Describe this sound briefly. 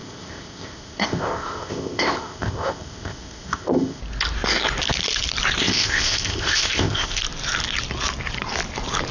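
A paintbrush swishing and scraping through thick wet paint in a ceramic plate, with wet squelches and sharp clicks in irregular bursts.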